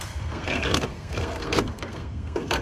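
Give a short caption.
Footsteps climbing wooden stairs: irregular knocks and thuds on the treads, with clicking and rattling from climbing safety gear, over a steady low rumble.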